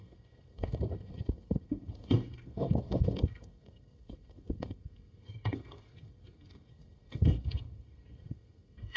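Dishes and kitchen things being handled: scattered clinks and knocks, a few at a time, with short quiet gaps between them.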